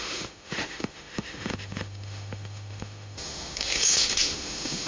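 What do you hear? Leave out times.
Handling noises as a wooden board is set against a metal motor housing, with scattered clicks and scrapes.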